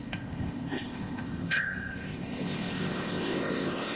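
A sharp metallic clink about one and a half seconds in that rings briefly, after a fainter click near the start, over a steady low hum.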